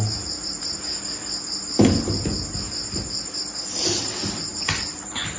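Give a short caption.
Crickets trilling steadily: one continuous high trill.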